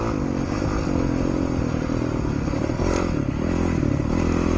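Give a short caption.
Off-road dirt bike engine running hard, its revs rising and falling repeatedly with throttle and gear changes, with knocks and rattles from the bike over the rough trail.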